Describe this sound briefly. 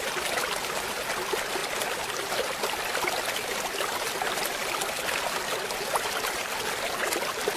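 Water flowing steadily along a small concrete-lined canal, an even rushing stream sound.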